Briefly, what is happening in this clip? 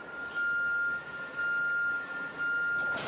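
CCC Amrep front-loader garbage truck's engine and hydraulics working as a dumpster is emptied into the hopper and lowered.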